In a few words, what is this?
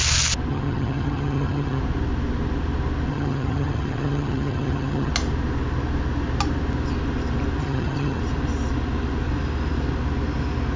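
frying pan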